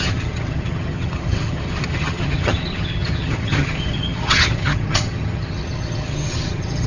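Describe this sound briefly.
Plastic packaging crinkling and rustling as a woven plastic bag is pulled open and handled.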